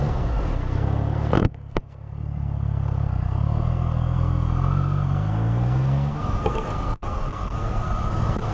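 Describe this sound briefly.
Wind noise inside a motorcycle helmet at road speed, picked up by a microphone beside the rider's ear: a loud, steady rush.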